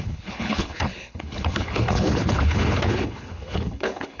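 Cardboard box and packaging being handled around a battery blower. Irregular rustling and scraping with scattered knocks, busiest and loudest in the middle.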